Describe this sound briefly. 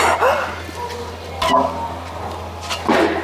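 A lifter's effort sounds as she presses a strongman log overhead: several short grunts and hard, forceful breaths, one burst with each drive and catch of the log.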